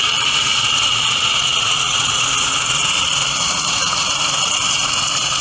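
Steady high-pitched hiss with a fine crackle, the background noise picked up by a camera underwater.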